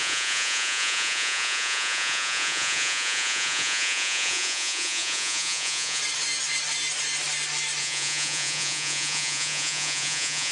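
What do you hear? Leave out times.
Angle grinder grinding down a line of spot welds on steel sheet metal, the abrasive disc hissing steadily on the steel.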